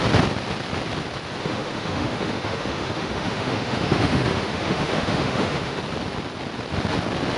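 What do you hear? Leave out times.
Shopping-mall ambience heard through a phone's microphone as it is carried: a steady, shifting wash of noise, with one sharp knock late on.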